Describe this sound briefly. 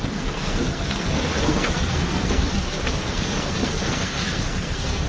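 Wind buffeting the microphone in a steady low rumble, with small waves washing against the shoreline rocks.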